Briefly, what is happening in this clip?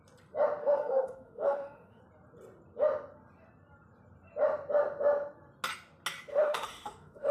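A dog barking repeatedly in short runs of two or three barks.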